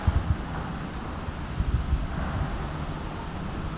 Sound effects > Objects / House appliances
Serving Champagne on Glass 1
Serving a full bottle of champagne in a glass. Can clearly make out the initial "gloob gloob" and afterwards the "fizz" of the bubbles.
Fizz, Serving